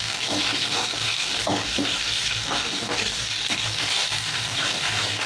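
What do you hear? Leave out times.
Fish pieces sizzling as they shallow-fry in hot oil in a kadai, with a metal spatula scraping and knocking against the pan several times as the fish is turned and lifted out.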